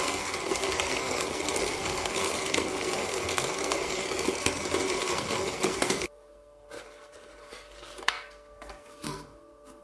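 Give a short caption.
Hand-cranked coffee grinder grinding beans.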